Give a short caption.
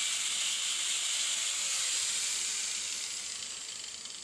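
Corded electric angle grinder cutting into PVC pipe, a loud steady hiss and high whine.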